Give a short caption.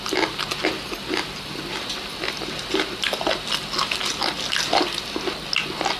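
Close-up eating sounds of people eating rice and chicken by hand.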